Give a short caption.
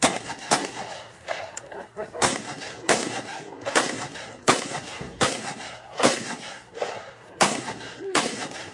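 A steady string of about a dozen gunshots from a shooter working through a practical shooting stage.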